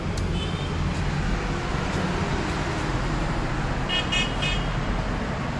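Steady city street traffic noise, with a short car horn toot about a second in and a quick run of horn toots around four seconds in.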